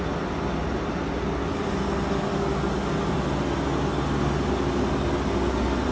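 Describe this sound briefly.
A 60 hp screw air compressor and a 20 hp piston booster compressor running together.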